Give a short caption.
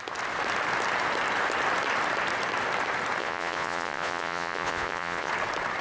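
Audience applauding.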